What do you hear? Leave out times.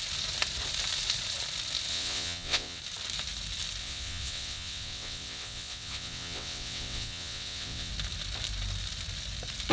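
Meat sizzling steadily in an aluminium-foil tray on the hot top of a small wood-burning camp stove, with two sharp clicks along the way.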